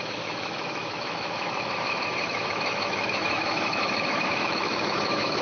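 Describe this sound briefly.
Scania G420 tractor unit's six-cylinder diesel engine idling steadily.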